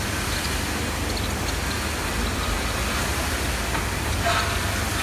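Steady low rumble and hiss of outdoor background noise.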